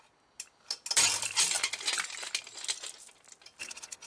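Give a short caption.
Steel shackles, hook and chain of a crane-scale pull-test rig clinking and rattling in sped-up footage as 3D-printed metal tensile samples are loaded.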